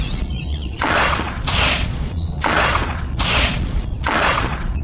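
Rhythmic scraping strokes, about five of them, each starting sharply and fading within half a second, spaced a little under a second apart.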